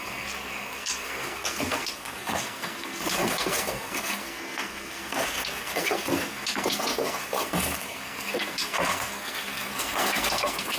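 Irregular clattering and tapping against wooden and bamboo cage bars from caged songbirds moving about, with short sharp knocks at uneven intervals.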